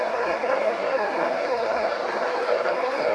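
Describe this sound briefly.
Radio-controlled model Volvo wheel loader's hydraulic pump and electric drive motors whirring steadily as it lifts and carries a stone block.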